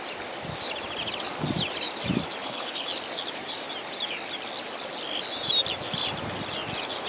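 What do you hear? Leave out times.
Small birds singing on open saltmarsh.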